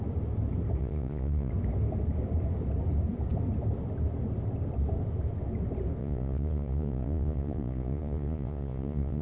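Underwater ambient sound of the sea picked up by a submerged camera microphone: a steady, churning low rumble of moving water and surge, with no distinct events.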